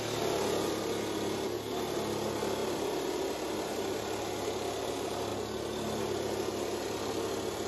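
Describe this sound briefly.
Parkside electric nibbler running steadily as it cuts along a line through the van's sheet-steel side panel.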